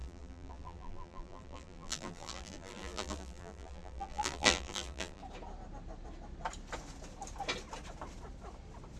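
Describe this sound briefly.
Roosting hens giving soft, low calls, with scattered light clicks.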